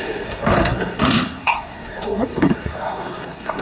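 Dishes clattering at a kitchen sink: a couple of sharp knocks and clinks about a second in as a blender's parts and a cup are handled, then a few softer knocks.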